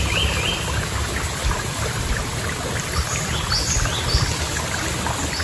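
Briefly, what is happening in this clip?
Steady rushing of a small stream flowing over rocks.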